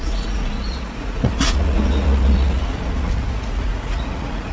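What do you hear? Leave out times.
Light clicks and taps of steel piston rings being handled, set on the workbench and worked at the cylinder bore of an engine block.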